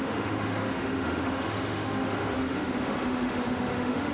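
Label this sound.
machinery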